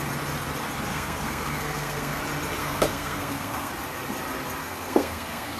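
Brass HO-scale model steam locomotive running under power, its electric motor and gear drive giving a steady whirring hum. Two sharp clicks stand out, about two and a half seconds in and again about two seconds later.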